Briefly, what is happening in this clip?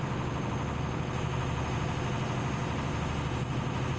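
Engine of a small fishing-boat-style charter boat running steadily under way: a constant low hum, with rushing noise over it.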